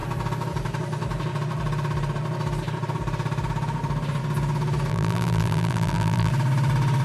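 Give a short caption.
Aprilia SR50 R scooter's liquid-cooled 50cc two-stroke engine idling at a steady pitch, with no revving.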